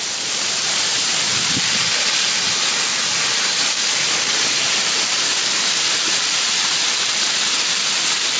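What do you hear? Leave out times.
Garden hose spray hissing steadily as the water falls on plants and ground, with a few brief faint low bumps.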